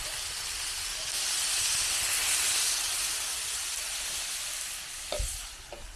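Chicken pieces and sliced onion sizzling in a frying pan on a campfire grill, the sizzle swelling in the middle, with a few sharp clicks of metal tongs against the pan near the end.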